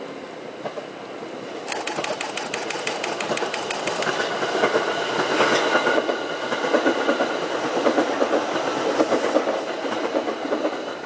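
An E531-series electric commuter train approaching and passing close by on open track, then fading. About one and a half seconds in, a rapid run of wheel clicks over the rail starts; then a loud rumble with a steady traction-motor whine as the cars go past.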